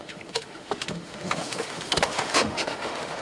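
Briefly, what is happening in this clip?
Water lapping and splashing against a kayak's hull, rising and falling in irregular surges.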